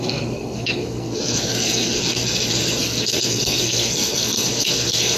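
Kitchen faucet turned on about a second in, a thin stream of water running into the sink and over the sprinkler's gear unit, with small clicks of the part being handled under it. The water is being run to flush a dirt clog out of the sprinkler's drive mechanism.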